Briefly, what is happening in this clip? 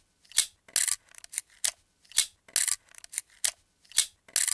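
A Chaika-2 half-frame film camera's shutter mechanism clicking over and over.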